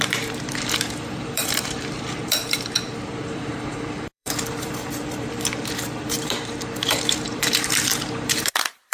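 Metal spoon stirring ice cubes, fruit and jelly in milk in a glass bowl: scattered clinks of the spoon and ice against the glass over a steady low hum. Near the end the sound breaks into a few short, separate clicks.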